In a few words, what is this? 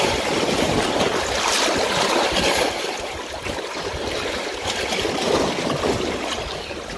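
running water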